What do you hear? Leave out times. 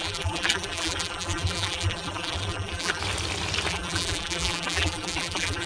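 Chicken pakoras deep-frying in hot oil in a karahi: a steady sizzle full of small crackles. A spoon is stirring and turning the pieces now and then, giving a few sharper ticks.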